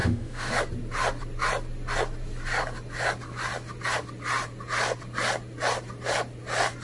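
Rhythmic rasping strokes, about three a second, of a wire-bristled grooming brush working through a Jindo dog's shedding undercoat, over a faint steady hum.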